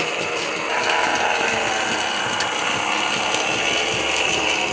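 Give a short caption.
Hornby BR Ivatt Class 2 2-6-0 model locomotive with its X03 motor running fast round the layout: a steady motor whirr with light clicking of the wheels over the track.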